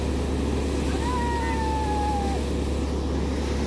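Land Class paddy thresher driven by a Mahindra tractor running steadily under load as paddy is fed in: a dense, even mechanical drone. About a second in, a long high call sounds over it and slowly falls in pitch.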